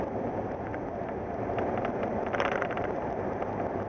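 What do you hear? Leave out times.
Steady engine and road noise inside the cab of a 1987 Ford Ranger pickup with the 2.9L Cologne V6, driving at highway speed, with a few sharp clicks and rattles.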